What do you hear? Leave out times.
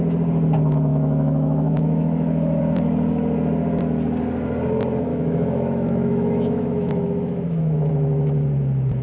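The Toyota FJ Cruiser's supercharged 4.0-litre V6, heard from inside the cab, working under load up a steep rock climb.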